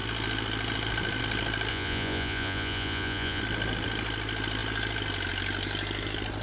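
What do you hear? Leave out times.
International Harvester 350 Utility tractor's four-cylinder gasoline engine running steadily.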